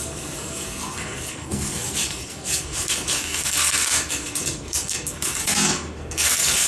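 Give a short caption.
Packaging rustling and crinkling in bursts as protective wrapping is pulled off a new wall shelf and a plastic bag of screws is handled.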